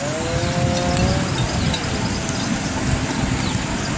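Water buffalo lowing once: a single drawn-out call that rises in pitch and then holds for over a second, over a steady low rumble.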